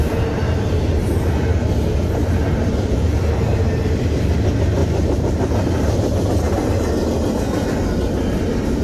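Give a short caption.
Union Pacific intermodal freight train's double-stack container cars rolling past at speed: a steady, loud low rumble with the rattle and clatter of wheels on the rails.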